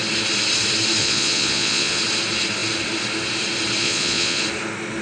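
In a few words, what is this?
hot air station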